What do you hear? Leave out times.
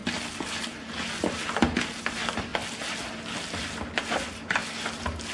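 A bare hand squishing and kneading raw ground chicken mixed with egg whites in a large bowl: an irregular run of wet squelches and soft smacks.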